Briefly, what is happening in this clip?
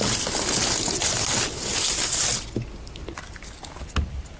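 Leaves and twigs of an apple tree rustling in several short, irregular bursts as apples are handled and picked by hand.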